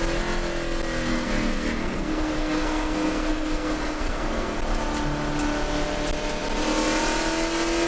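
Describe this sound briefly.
Commodore race car's V8 engine at full racing load, heard from inside the cockpit.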